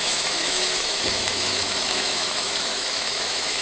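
Marinated chicken breasts frying in a hot pan, a steady sizzle and crackle as the pieces are turned over with tongs.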